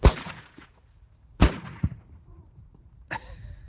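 .375 H&H Magnum rifle firing a 300-grain bullet once: a loud, sharp crack with a short ringing tail. About a second and a half later comes a second, slightly quieter sharp report.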